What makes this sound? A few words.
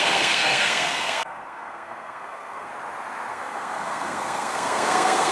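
electric train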